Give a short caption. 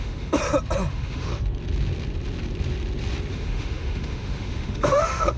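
Steady low rumble of road and rain noise inside a car's cabin, driving on a wet road in heavy rain.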